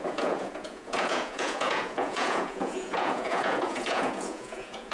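Thin plastic bag rustling and crinkling as a child's hands rummage through the Christmas ornaments inside it, in a string of short crackles and small knocks.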